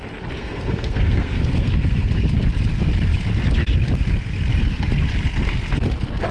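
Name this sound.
mountain bike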